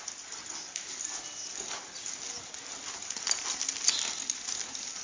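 Horse's hoofbeats on soft sand footing as it lopes past under a rider, a run of muffled irregular thuds that grow loudest as the horse passes close about four seconds in.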